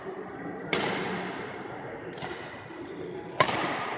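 Badminton rackets striking a shuttlecock back and forth in a rally: three sharp hits about a second and a half apart, each echoing through a large sports hall, the last one the loudest.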